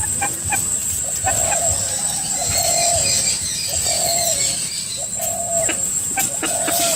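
Aseel chicken giving a series of short, low clucking calls, about six in a row a second or so apart.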